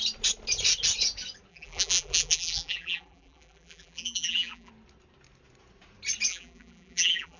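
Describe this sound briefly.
Budgerigars chirping in short high bursts.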